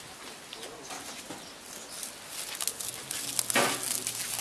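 Wood fire crackling inside a brick grill chamber, with many small sharp pops and a louder knock about four seconds in.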